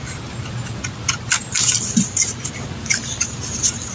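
Small knife blade scraping dirt and pine needles off a freshly picked mushroom's stem: a run of faint scratchy clicks from about a second in until near the end.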